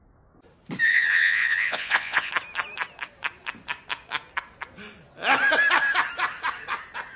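A man's loud laughing fit: a held high cry that breaks into rapid 'ha-ha-ha' bursts about five a second, twice over.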